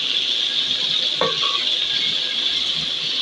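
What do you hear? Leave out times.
Chopped tomatoes and onions sizzling in hot oil in a metal pot, with a steady hiss, while a metal spoon stirs them and knocks against the pot now and then.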